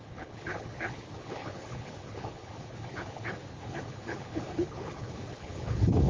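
Ducks quacking faintly in a string of short calls, a few a second. A low rumble near the end.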